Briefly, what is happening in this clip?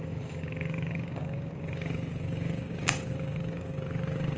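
A steady low hum from a distant motor.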